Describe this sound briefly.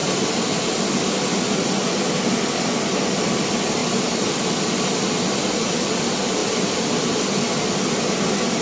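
Industrial snail-shell blower (air mover) running steadily, a loud even rush of air drying a shampooed mattress.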